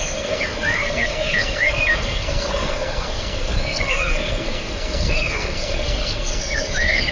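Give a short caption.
Many songbirds chirping and trilling together in a forest soundscape, over a steady low drone.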